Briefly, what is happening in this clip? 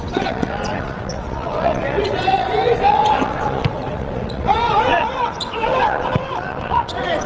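Players' voices shouting and calling out during a football match, with the sharp thud of the ball being kicked now and then.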